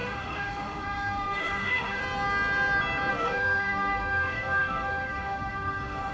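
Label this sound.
siren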